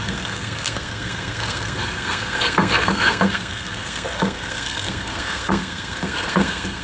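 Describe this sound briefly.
Butter, sugar, honey and cream simmering into caramel in a saucepan, a faint steady hiss with a silicone spatula scraping and tapping the pan.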